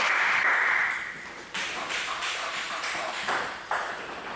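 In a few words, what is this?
table tennis ball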